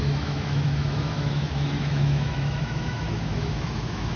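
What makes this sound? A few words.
engine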